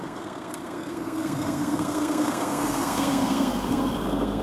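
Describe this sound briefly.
A small van drives over the level crossing.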